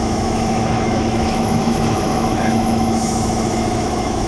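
Steady mechanical hum with a constant low drone and a higher held tone, unchanging in level.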